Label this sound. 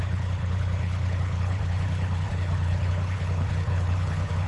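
motorcycle engine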